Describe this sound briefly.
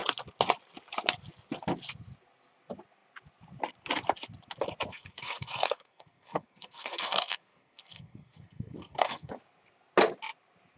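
Hands opening a sealed cardboard box of baseball card packs and handling the wrapped packs inside: irregular crinkling, scraping and tearing with sharp cracks.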